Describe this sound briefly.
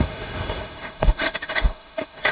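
Crickets trilling steadily, with a few knocks and clicks of camping gear being handled.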